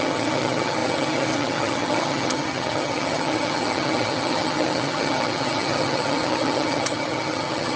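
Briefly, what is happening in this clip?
TIG welder running while cast iron is welded with cast iron filler rod: a steady whirring hum with a hiss, and a few faint brief clicks.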